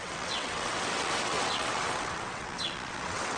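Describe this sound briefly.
Outdoor ambience.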